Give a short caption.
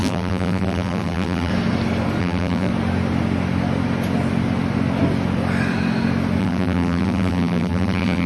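A steady low mechanical hum.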